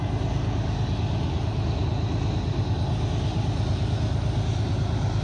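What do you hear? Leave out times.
Union Pacific diesel-electric freight locomotives running with a steady, deep engine drone.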